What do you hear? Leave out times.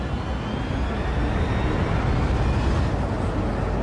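Road traffic on a steep uphill road.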